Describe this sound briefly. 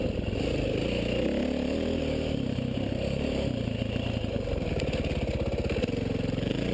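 KTM 530 single-cylinder four-stroke dirt bike engine running under constantly changing throttle, its pitch rising and falling as it is ridden along tight wooded single-track.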